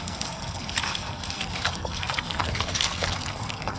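Small brook trout splashing at the water's surface as it is led into a landing net: a run of irregular small splashes and drips.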